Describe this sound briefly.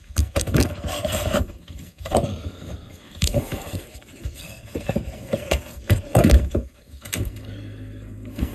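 Handling noise as a handheld camera is carried and set about an open car door: irregular knocks, clunks and scrapes.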